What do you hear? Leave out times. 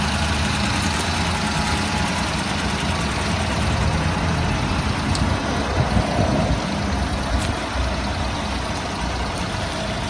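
Small three-cylinder engine of a Daihatsu Hijet kei truck idling steadily.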